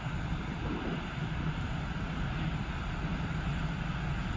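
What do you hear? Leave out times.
Wind buffeting the microphone over the rush of the ferry's bow wave on the open deck.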